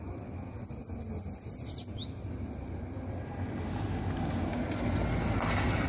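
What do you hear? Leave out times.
Caged bananaquit (sibite) singing.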